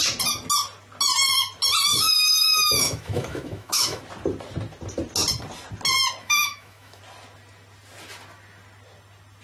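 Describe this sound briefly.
Squeaky toy on a flirt pole squeaking in short, high squeaks, over a dozen times at irregular intervals, as a puppy grabs and bites it. Scuffling and soft thuds on carpet come between the squeaks.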